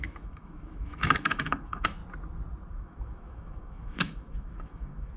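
Light metallic clicks and taps from handling a metal oil pump and balance shaft assembly: a quick run of clicks about a second in, then a single sharp click a few seconds later.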